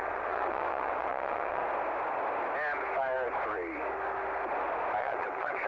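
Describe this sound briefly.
Air-to-ground radio link from a Mercury spacecraft: a hissing, narrow-band channel with faint, garbled voices breaking through the static. A steady tone comes and goes.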